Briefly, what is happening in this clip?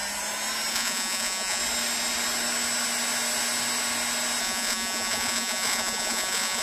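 Bosch PHG heat gun running, blowing hot air to shrink heat-shrink tubing over a crimped cable lug.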